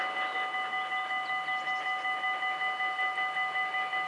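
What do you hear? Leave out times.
Warning bells of a Dutch automatic half-barrier level crossing ringing continuously in a fast, even rhythm, sounding a few fixed tones: the crossing's warning for an approaching train.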